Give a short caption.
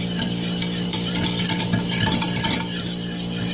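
Wire whisk beating cream by hand in a ceramic bowl: rapid strokes, the wires scraping and clinking against the bowl's sides as the cream is whipped until it thickens.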